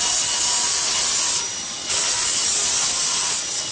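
Table saw running with a steady high whine while it cuts plywood in two passes, each a second and a half or more of loud hissing cut noise, with a short break between them.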